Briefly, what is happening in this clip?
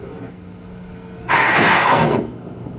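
A short hiss of compressed air from a truck's S-cam air brake system as the brake is worked.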